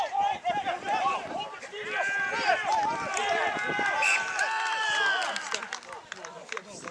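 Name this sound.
shouting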